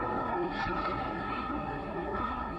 Mindunai, Lithuania, watchtower
highest (36 m) lithuanian public watctower heard through contact mics